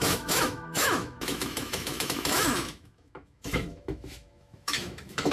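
Pneumatic impact wrench hammering on a bolt in short bursts: a quick rattle of impacts at first, two longer runs about a second and two and a half seconds in, then a few single knocks.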